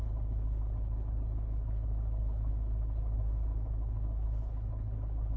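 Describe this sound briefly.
Car engine idling, heard from inside the cabin as a steady low rumble while the car stands still.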